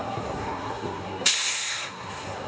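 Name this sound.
breath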